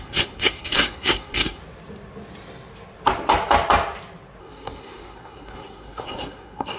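Fresh ginger root rubbed up and down a stainless steel box grater in quick scraping strokes, about five a second, for nearly two seconds. About two and a half seconds in come four sharp, ringing knocks, the loudest sounds here, as the metal grater is tapped down on the plastic cutting board, then a few faint scrapes near the end.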